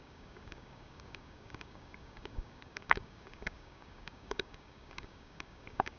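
Scattered faint clicks and taps at irregular intervals over a low hiss, the sharpest about halfway through and another near the end.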